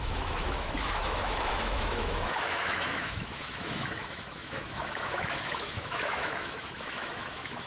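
Wind buffeting the microphone, a low rumble that stops abruptly about two seconds in, then a quieter steady hiss with a few faint ticks.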